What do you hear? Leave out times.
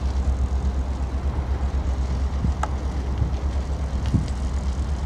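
BNSF diesel locomotives and a double-stack container train passing close by, a loud, steady low engine drone mixed with wheel and rail noise.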